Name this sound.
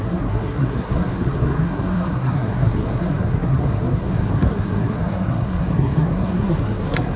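car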